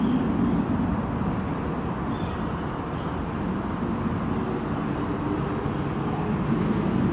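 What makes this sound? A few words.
insects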